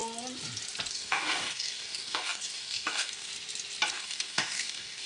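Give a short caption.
Mushrooms and diced bacon lardons sizzling in a hot frying pan, with a knife scraping and knocking on a wooden chopping board at short, uneven intervals as the lardons are pushed into the pan.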